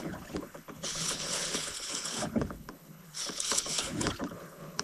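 Small rowboat being rowed: the oars swish through the water in strokes about every one and a half to two seconds, with a low knock during some strokes.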